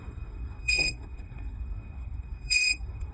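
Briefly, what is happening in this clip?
Battery spot welder beeping.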